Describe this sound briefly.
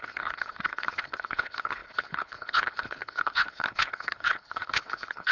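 Constant rattling, rubbing and clicking of a girth-mounted Drift HD170 Stealth action camera, its housing and mount knocking against the girth as the horse moves, over a steady hiss.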